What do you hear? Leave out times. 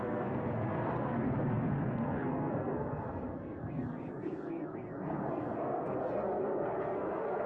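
Su-27 fighter jets' twin turbofan engines in display flight: a loud, continuous rushing jet noise. It swells and fades as the aircraft pass.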